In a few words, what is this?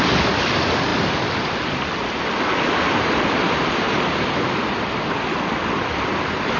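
ocean waves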